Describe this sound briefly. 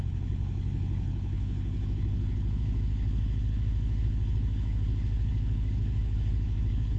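Dodge Ram pickup's engine idling steadily, warmed up, heard close by with the hood up.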